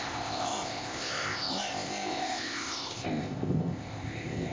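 Several 50cc two-stroke automatic youth motocross bikes racing, their engines revving up and down over one another, the pitch rising and falling as each rider opens and closes the throttle through the bend.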